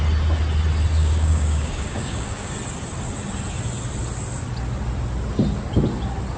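High-pitched insect chirring in long unbroken stretches, the longest lasting about three and a half seconds, over faint outdoor ambience. A low hum underneath drops away about a third of the way in.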